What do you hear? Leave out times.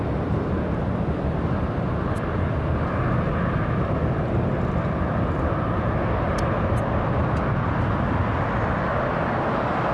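Jet airliners taxiing, their engines running steadily: a continuous, even rush of jet engine noise with no distinct events.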